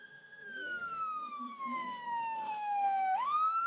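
Police car siren wailing: its pitch falls slowly for about three seconds, then swings quickly back up near the end.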